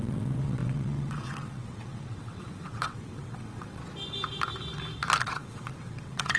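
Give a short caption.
Plastic toy garbage truck handled and moved about on a concrete floor.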